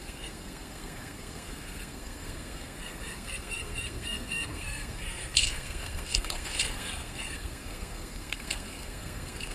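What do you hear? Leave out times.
Sharp knocks and splashes of a bluefish being gripped and landed against a plastic fishing kayak's hull, about five in all, the last as the fish is lifted aboard, over a steady low rumble of wind and water.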